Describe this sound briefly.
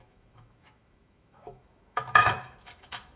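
Light metal clicks and clinks of a ball joint and its nut and bolt being fitted by hand to a Saab 900 front steering knuckle.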